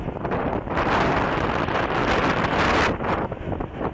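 Wind buffeting the microphone on a moving motorcycle, over the bike's engine and road noise, with a stronger gust from about one to three seconds in.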